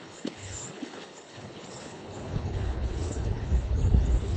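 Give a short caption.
Wooden cooking stick stirring and pressing stiff ugali (thick maize-meal porridge) in an aluminium pot, with faint irregular scraping and a few sharp knocks against the pot.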